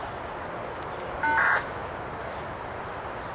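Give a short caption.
A freight train's autorack cars rolling past on the rails with a steady rumbling noise.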